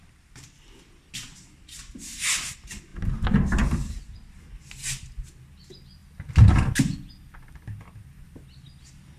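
A door being opened and closed, with rustling and handling noise and a heavy thump about six and a half seconds in.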